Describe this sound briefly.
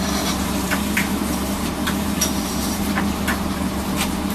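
Small scattered clicks and taps of utensils and a paper piping cone being handled at a cake, over a steady low hum.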